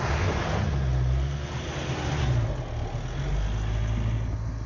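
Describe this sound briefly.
Jeep 4x4's engine running on a rough trail, its pitch shifting as the throttle changes.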